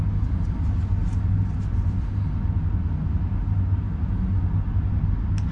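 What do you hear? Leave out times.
Steady low hum of a wood lathe running.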